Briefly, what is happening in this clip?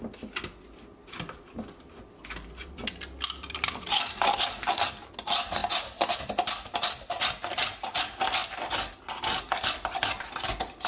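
Hand-held metal ice shaver scraped fast and repeatedly across a block of ice, making a rapid run of raspy strokes. It comes in two long spells, with a quieter stretch of light knocks in between.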